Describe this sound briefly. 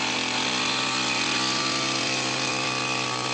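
Powered ice auger boring a fishing hole through lake ice, its motor running at a steady pitch.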